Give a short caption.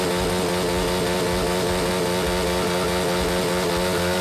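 KTM Duke 200's single-cylinder four-stroke engine revved up and down in quick blips.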